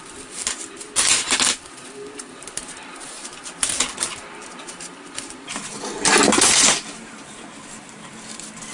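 Fingers handling and folding grosgrain ribbon while pinning a small bow: soft rustling and light scraping with scattered small clicks, and two louder rustles, about a second in and again around six seconds in.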